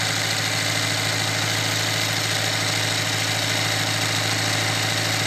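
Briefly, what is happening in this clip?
Electric sewing machine doing machine embroidery on fabric stretched in a hoop.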